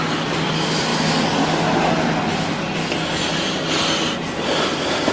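Steady background noise with a faint low hum, unchanging throughout.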